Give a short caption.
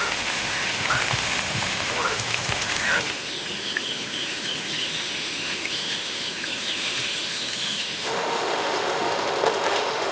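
Steady rain falling on a river, a dense patter of drops on the water.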